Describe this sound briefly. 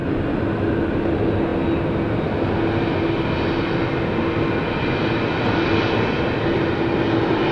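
Jet engine noise from an Airbus A330-243's two Rolls-Royce Trent 700 turbofans at climb power as the airliner climbs away after takeoff: a steady rush with a held hum running through it.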